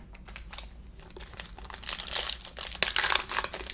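Plastic wrapper of a Donruss football card pack crinkling as it is handled and torn open, louder and denser in the second half.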